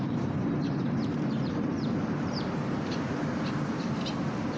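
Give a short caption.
Steady low background rumble, with small birds chirping in short, high, falling notes several times throughout.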